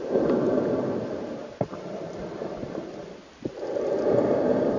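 A scuba diver exhaling through the regulator: two bursts of bubbles about three and a half seconds apart, each swelling and fading over about a second and a half, with a few sharp clicks in between.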